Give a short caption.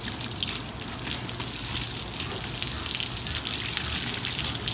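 Water running from a garden hose onto a dog's wet coat, splashing and draining onto artificial turf as the dog is rinsed during a bath: a steady hiss with scattered splashes.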